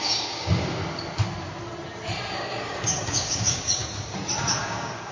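A volleyball being struck and bouncing on a wooden gym floor, two sharp thuds about half a second in and softer knocks after, echoing through a large indoor hall with voices in the background.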